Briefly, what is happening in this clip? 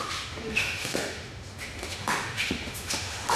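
Pickleball paddles striking a plastic ball in a long rally.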